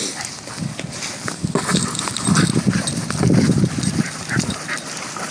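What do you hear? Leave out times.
A small dog nosing a basketball across grass.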